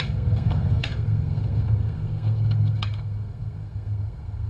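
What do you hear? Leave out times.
Sharp, scattered clicks and taps of hard plastic as a computer mouse's shell and inner parts are handled and fitted together, over a steady low hum.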